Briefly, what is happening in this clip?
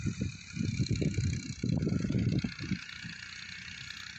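Farm tractors running under load as they work a field, with a steady mechanical drone.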